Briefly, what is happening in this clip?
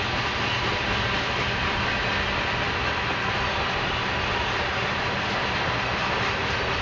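Steady rumble and hiss of a long freight train's steel wheels rolling on the rails as car after car passes, unbroken and even in loudness.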